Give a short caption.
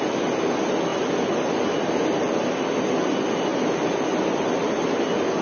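Small waterfall plunging into a rock pool: a steady rush of falling water. A steady high-pitched drone of cicadas runs over it.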